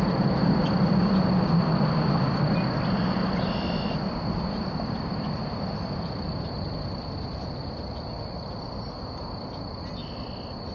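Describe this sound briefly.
Jet engines of a Boeing 737 airliner landing.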